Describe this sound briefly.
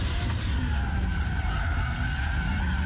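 Inside the cabin of a Nissan Silvia S14 drift car with a 1JZ straight-six, the engine revs rise and fall continually through the slides. The tyres squeal and scrub in repeated spells as the car drifts.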